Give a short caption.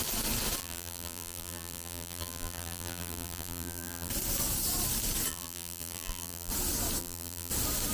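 Beef steak and lamb chop sizzling steadily on a hot steel teppanyaki griddle. Metal utensils now and then click against the plate and the meat.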